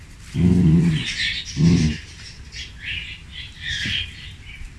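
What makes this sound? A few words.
dog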